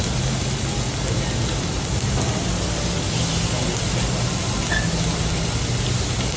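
Food sizzling on a teppanyaki iron griddle, a steady hiss with a low hum underneath.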